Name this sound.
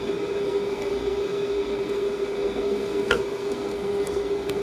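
machine hum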